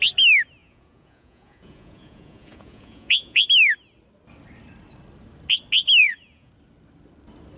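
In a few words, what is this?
bulbul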